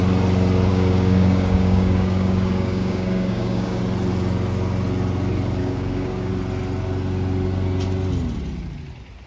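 Walk-behind gas lawn mower engine running steadily, then shutting off about eight seconds in, its pitch sliding down as it spins to a stop.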